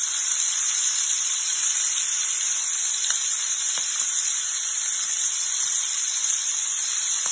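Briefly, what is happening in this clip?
Beef steaks frying in butter in a pan: a steady sizzle with a few faint pops.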